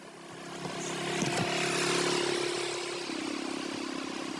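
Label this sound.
motorcycle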